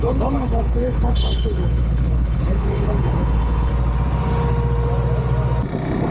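Motorcycle engine idling with a steady low hum, with muffled voices over it. About five and a half seconds in, the sound cuts abruptly to the motorcycle riding along the road.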